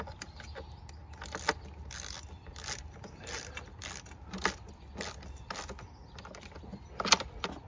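Quarter-inch drive ratchet clicking as it tightens a screw into the plastic mass airflow sensor housing. It comes in short ratcheting bursts, nearly two a second, with loose single clicks between them, and it thins out near the end.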